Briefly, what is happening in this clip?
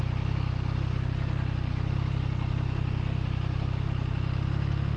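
Triumph Trident 660 inline three-cylinder engine idling steadily.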